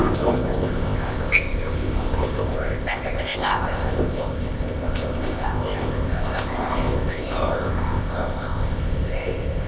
arrival at the ferry terminal, passage ambience, Mgarr, Gozo
(SD702, DPA4060)
Triq Ix Xatt, Mgarr, Malta, 4 April 2017